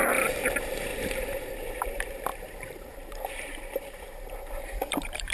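Stream water heard by a waterproof action camera dipped underwater. It starts with loud bubbling and churning for under a second, then settles to quieter sloshing and gurgling with a few sharp clicks of water against the housing, more of them near the end as the camera breaks the surface.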